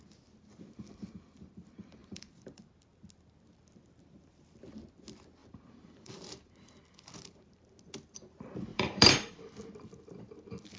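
Hands splicing a loop into braided rope with a metal splicing fid: quiet, intermittent rustling and scraping of the rope braid, with small clicks from the fid. One louder, brief burst of handling noise comes about nine seconds in.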